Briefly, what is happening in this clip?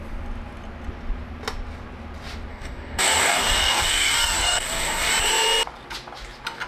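Small metal hardware clicking and rattling as swivel caster wheels are fitted onto their axle bolts and tightened with a nut driver.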